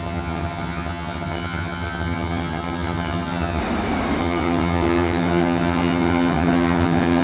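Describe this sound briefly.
Diesel multiple unit running along the platform with its underfloor diesel engines working.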